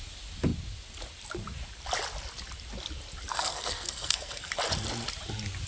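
Kayak paddling on a river: paddle blades dipping and splashing at an irregular pace, with a sharper knock about half a second in.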